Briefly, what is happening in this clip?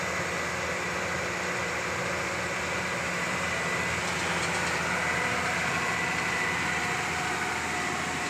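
Diesel engine of heavy construction machinery running steadily.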